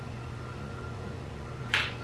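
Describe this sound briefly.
A few light, sharp clicks and taps over a steady low hum.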